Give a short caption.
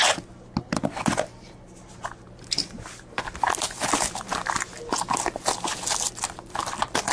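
A cardboard hobby box of 2021-22 Upper Deck Series Two hockey cards being opened and its card packs torn open by hand.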